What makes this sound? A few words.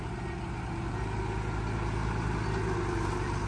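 diesel engine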